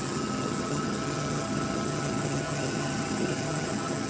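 Electric potter's wheel running at a steady speed, giving a constant hum with a few steady tones under an even hiss while wet clay is being drawn up on it.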